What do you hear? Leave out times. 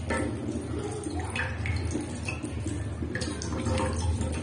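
Kitchen tap water running onto a cloth bundle of fresh chhena held under the faucet and splashing into a steel bowl in a stainless-steel sink, as the curd is rinsed.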